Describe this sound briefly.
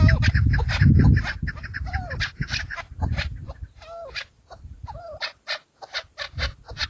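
Chukar partridges calling.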